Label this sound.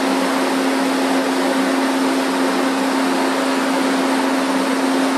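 spray gun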